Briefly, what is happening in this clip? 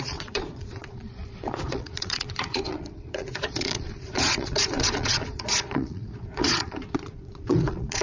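Ratchet wrench clicking in short runs of strokes with pauses between, as a bolt is wound in.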